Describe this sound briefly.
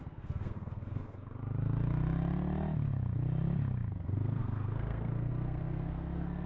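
Yamaha XSR155's single-cylinder engine running on the move, recorded from a helmet mount.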